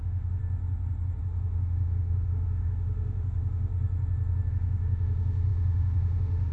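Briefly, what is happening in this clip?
Diesel locomotive hauling a passenger train out of a station: a deep, steady engine drone grows louder as it comes up and passes.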